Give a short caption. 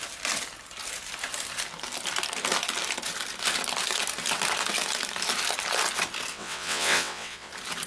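Aluminium foil crinkling and rustling as a foil-wrapped parcel of cooked food is unwrapped and folded back by hand, in irregular crackly bursts that come and go.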